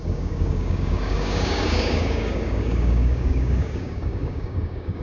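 Road and engine rumble of a moving car heard from inside, with an oncoming truck passing in a rushing swell that rises and fades about two seconds in.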